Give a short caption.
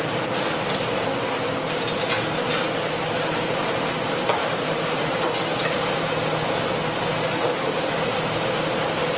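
Long-reach demolition excavator running with a steady engine and hydraulic drone while its crusher jaws chew into reinforced concrete, with frequent cracks and the clatter of falling concrete debris.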